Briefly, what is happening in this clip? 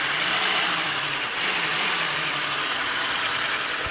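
Electric hand mixer running with its whisk beaters in a bowl of dough, beating in flour and baking powder until the mix is smooth.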